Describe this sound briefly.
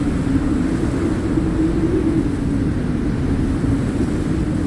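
Steady rushing wind with a low moaning howl that wavers slightly in pitch.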